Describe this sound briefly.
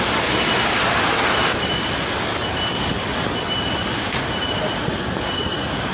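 Steady rush of a rocky stream under a steady high whine.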